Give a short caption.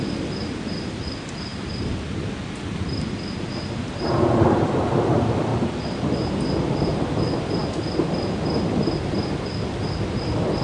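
Steady rain from a thunderstorm with thunder rumbling.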